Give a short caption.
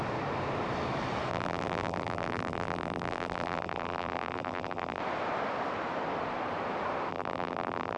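Steady rushing airport apron noise.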